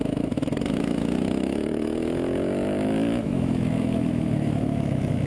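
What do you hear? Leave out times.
Motocross dirt bike engine revving hard and dropping back again and again as the rider opens and shuts the throttle and shifts gears, heard up close from the bike itself.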